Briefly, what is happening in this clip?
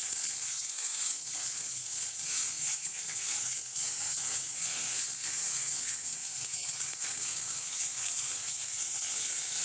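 Garlic paste and cumin seeds sizzling in hot oil in a steel kadhai, with a steel ladle scraping and tapping the pan as it is stirred.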